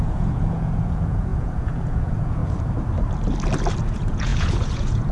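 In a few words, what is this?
shark splashing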